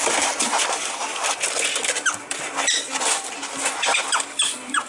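Two prairie dogs scuffling in a plastic tub: claws scrabbling and scratching on the plastic, with short high squeaks, several in quick succession near the end.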